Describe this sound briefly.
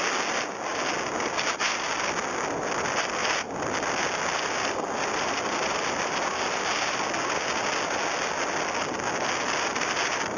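Steady, loud rush of wind over the onboard camera of an FPV Raptor RC foam glider in flight.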